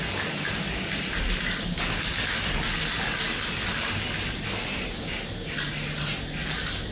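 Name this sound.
spray paint can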